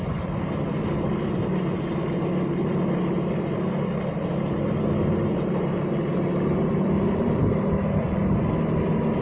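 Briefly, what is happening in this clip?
A steady engine-like drone whose pitch wanders slowly up and down.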